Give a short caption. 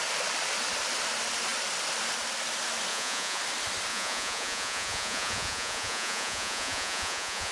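Water of a mountain stream and waterfall rushing over rocks in a steady, even rush.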